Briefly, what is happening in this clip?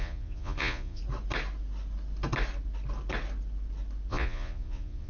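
Knife chopping on a cutting board.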